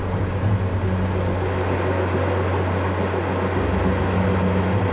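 Heavy mining machinery running steadily: a continuous low engine drone with an even mechanical noise over it.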